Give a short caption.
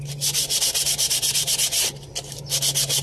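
A brake pad from a BMW X5 E53 being sanded by hand, in quick back-and-forth scraping strokes, to dress its friction face.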